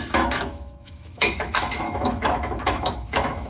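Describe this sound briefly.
Rear BMR lowering coil spring being worked out of its spring pocket on the axle of a Buick Grand National, with the shock still mounted.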